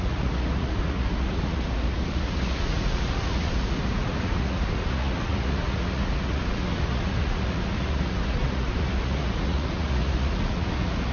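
Steady roar of Niagara's Horseshoe Falls close up, a dense, unbroken rushing noise that is heaviest in the deep end, mixed with wind and spray buffeting the microphone.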